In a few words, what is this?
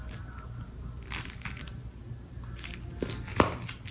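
plastic bag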